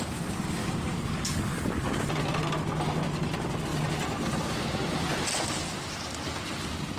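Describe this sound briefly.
Construction machinery engine running steadily during a concrete slab pour, with scattered scrapes and knocks from shovels and a steel concrete trolley.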